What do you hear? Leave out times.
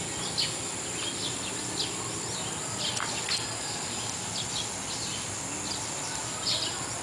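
Outdoor ambience of insects and birds: a steady high-pitched insect drone under many short, scattered bird chirps, with a few sharp clicks.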